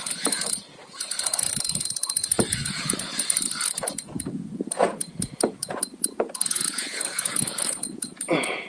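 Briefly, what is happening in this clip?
Fishing reel being cranked, a line being reeled in, in several spells of rapid fine clicking with short pauses between.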